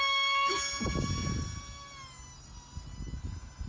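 Small radio-controlled F-22 model plane's electric motor and propeller whining steadily at full throttle after launch. About two seconds in the pitch drops a little and the whine fades as the plane flies off, with a brief low rumble about a second in.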